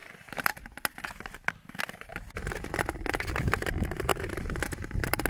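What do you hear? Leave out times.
Ice skate blades scraping and gliding over clear lake ice, a steady run of strokes.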